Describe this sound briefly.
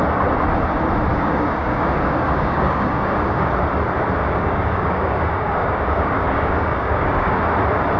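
Waterfall pouring into a rocky pool: a steady, unbroken rush of water.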